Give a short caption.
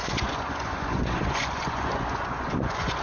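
Handling sounds of Bondo body filler being packed by gloved hands into a wooden form: plastic rustling and scattered clicks, with a few soft knocks. There is steady background hiss throughout.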